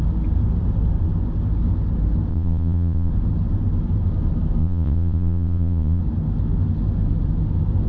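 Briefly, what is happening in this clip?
Steady low rumble of a car driving on a wet road, heard from inside the cabin.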